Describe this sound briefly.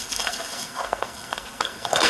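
Plastic wrapping crinkling and tearing as trading card packs are pulled from their box and handled, with irregular rustling and a few sharp snaps.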